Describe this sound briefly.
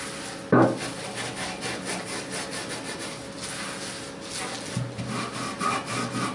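Gloved hands rubbing gritty coffee-ground paste into a deer antler: a quiet, continuous rapid scratching and rubbing.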